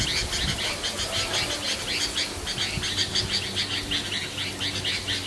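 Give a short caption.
Outdoor wildlife chirping.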